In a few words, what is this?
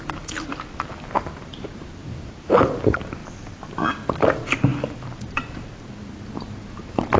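chewing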